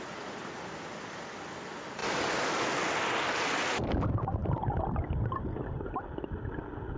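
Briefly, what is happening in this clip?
Clear, shallow river running over stones, a steady rush of flowing water heard at the surface.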